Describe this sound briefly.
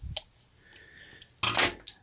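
Scattered faint clicks and ticks of a 2 mm hex driver working small tapered-head screws out of a hand-held plastic cush drive.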